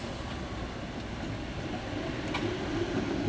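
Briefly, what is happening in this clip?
City street traffic with a tram.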